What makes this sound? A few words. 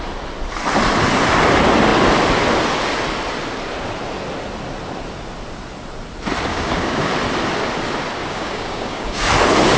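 waves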